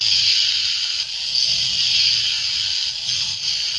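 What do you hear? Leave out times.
A few sharp clicks.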